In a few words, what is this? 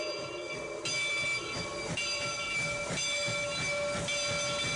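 steam whistle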